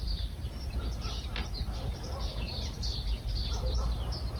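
Small birds chirping faintly and continuously in the background, over a low steady rumble, with a single sharp click about one and a half seconds in.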